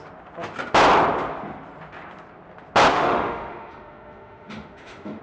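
Two AR-15 rifle shots about two seconds apart, each ringing on in a long echo off the walls of an indoor range. A few light clicks follow near the end.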